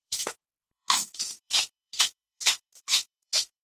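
A person chewing crisp raw vegetables: a run of short crunches, a little more than two a second.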